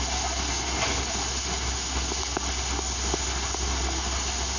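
Steady low rumble of outdoor background noise with an even hiss and a thin, constant high tone, broken by a few faint clicks midway through.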